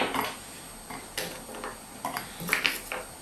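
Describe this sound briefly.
Irregular light knocks and clatters as the lid of a portable blender is taken off and chunks of fruit are picked from a steel plate and dropped into its glass jar.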